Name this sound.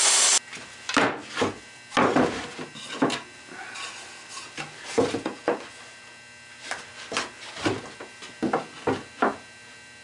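table saw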